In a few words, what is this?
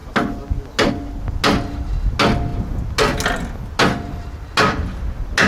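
sledgehammer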